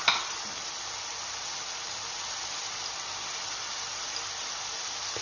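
Grated onions frying in hot refined oil in a non-stick kadai, a steady, even sizzle. A short knock sounds about a quarter second in.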